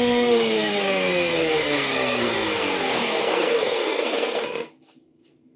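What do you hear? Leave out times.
Jet JWTS-10 table saw running steadily.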